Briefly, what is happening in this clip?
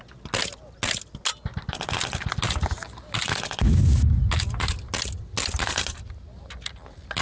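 Close-range machine-gun and rifle fire: single shots and short rapid bursts, going on the whole time.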